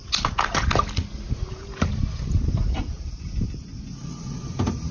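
A car tyre rolling slowly over something brittle and crushing it: a quick run of sharp cracks and crunches about half a second in, then a few scattered crunches over a low rumble.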